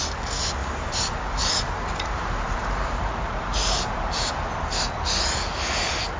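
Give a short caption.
Aerosol can of 3M spray adhesive being sprayed in a string of short bursts of hiss, about ten in all.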